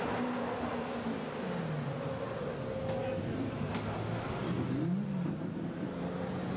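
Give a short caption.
Supercar engines revving and accelerating in a tunnel: the engine notes climb and fall.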